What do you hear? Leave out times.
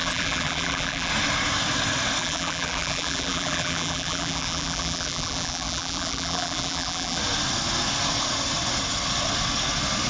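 Eurocopter EC135 air-ambulance helicopter running on the ground before takeoff, its turboshaft engines and rotor making a steady, even sound.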